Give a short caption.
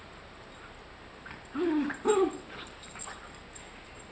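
A dachshund and a French Bulldog play-wrestling.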